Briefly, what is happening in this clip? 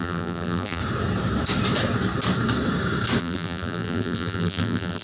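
HO scale model freight train rolling past on its track: a faint, steady low rumble with irregular sharp clicks from the wheels on the rails.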